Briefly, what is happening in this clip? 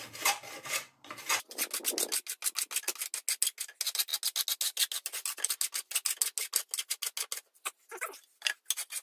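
A hand tool scraping along the bent wooden trailer drawbar in repeated back-and-forth strokes, shaping and smoothing the wood.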